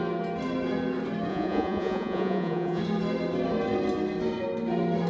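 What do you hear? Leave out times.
Church bells in change ringing, heard from the ringing chamber below the bells: a ring of tower bells rung full circle from ropes, striking one after another in a continuous, even sequence, each stroke ringing on into the next.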